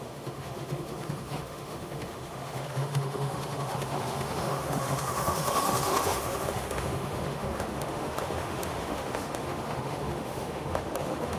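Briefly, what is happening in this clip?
7mm-scale model train running along the track, its motor and wheels making a steady mechanical whirr with scattered light clicks.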